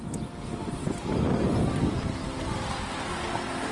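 A 1980 Honda motorcycle trike's engine running as the trike rolls up and stops. It is loudest about one and a half seconds in, then settles to a steady idle.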